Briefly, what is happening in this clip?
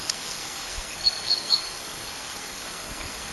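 A small bird calling.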